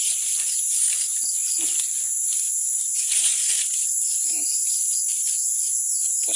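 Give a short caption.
A loud, steady, high-pitched insect chorus drones without a break.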